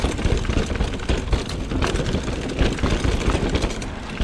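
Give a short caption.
Mountain bike running down a dirt trail: steady wind rush and buffeting on the action-camera microphone, tyre and trail noise, and frequent sharp knocks and rattles as the bike goes over bumps.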